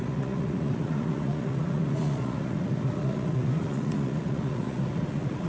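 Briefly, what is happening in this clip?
Steady low mechanical hum with a few faint clicks scattered through it.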